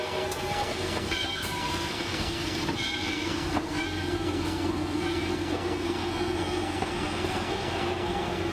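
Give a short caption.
A steam-hauled passenger train's steel wheels roll past on the rails with a steady rumble.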